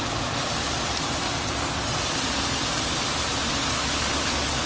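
Ground turkey sausage sizzling steadily in a frying pan on the stove, with a fine continuous crackle.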